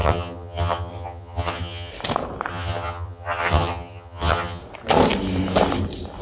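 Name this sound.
footsteps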